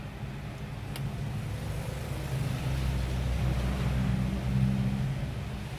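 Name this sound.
vehicle engine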